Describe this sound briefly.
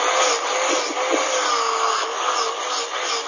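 Electric angle grinder fitted with a sanding pad, sanding a wooden knife-handle scale; its motor whine wavers in pitch as it is pressed against the wood, over a scratchy sanding hiss.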